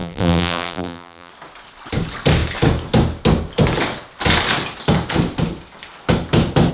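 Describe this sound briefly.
Ice rattling and knocking in a bathtub of ice water: first a continuous rushing rattle.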